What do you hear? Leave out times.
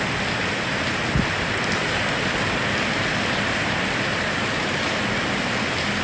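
Heavy hurricane rain pouring steadily.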